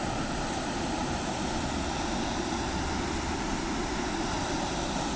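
Waterfall pouring into a rocky stream: a steady, even rush of water.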